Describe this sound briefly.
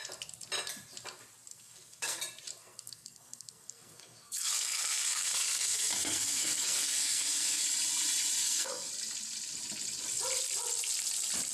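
Boneless milkfish frying in hot oil in a wok: a steady sizzling hiss with scattered pops of spattering oil.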